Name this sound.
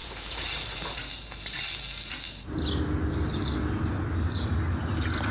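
clock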